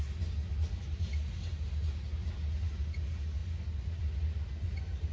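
Covered hopper cars of a freight sand train rolling past, a steady low rumble with a faint click about every two seconds.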